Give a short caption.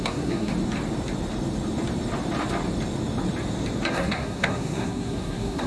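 Steady machinery hum and noise in a workshop, with scattered light metallic clicks and knocks as the diffusion pump's core is handled and seated back in the pump body.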